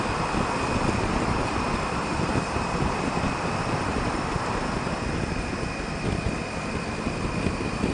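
Steady wind rush on a helmet-mounted action camera's microphone while riding a Honda Africa Twin CRF1000L motorcycle at about 80 km/h, with the bike's running noise mixed in.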